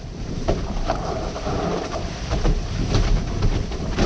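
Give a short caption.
Wind buffeting a bow-mounted action camera's microphone, with water rushing and splashing past a sailing catamaran's hulls at speed; loud and gusty, with many sharp spray hits.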